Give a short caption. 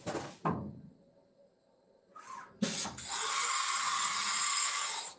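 TRAK 2op CNC mill's axis drives running a tool change.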